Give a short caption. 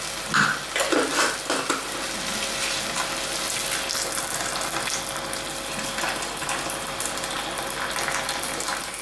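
Diced potatoes and tomatoes sizzling as they sauté in a pot, with the odd scrape of a wooden spoon stirring them.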